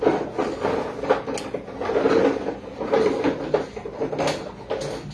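Rummaging through things: irregular knocks, clatter and rustling as objects are moved and handled during a search.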